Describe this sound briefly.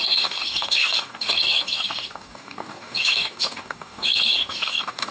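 A flock of budgerigars chattering as they feed.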